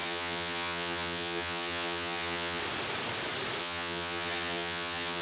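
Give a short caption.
A tall waterfall pouring steadily: an even, unbroken rush of falling water, heavy in hiss.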